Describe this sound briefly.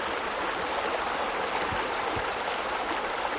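Steady rushing and splashing of water spilling into a pool from a water feature.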